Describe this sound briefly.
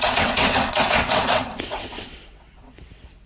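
Rapid clicking and tapping as a cat paws at the hanging pendulum charm of a wall clock, knocking it about. A few scattered taps come first.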